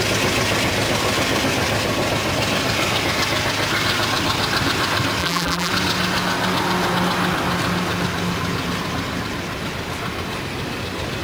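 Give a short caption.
Passenger train coaches rolling past close by, steel wheels clattering over the rail joints.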